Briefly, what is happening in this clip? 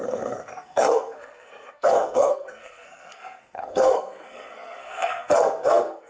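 A small dog gives a string of long, wavering, high-pitched whining howls.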